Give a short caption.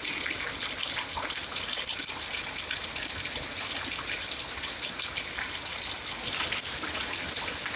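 Steady rain falling, with many separate drops ticking close by over an even hiss.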